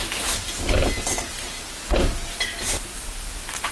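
Plastic dough scraper cutting and pressing scone dough in a stainless steel bowl: soft scrapes and a few light knocks against the bowl, the firmest knock about two seconds in.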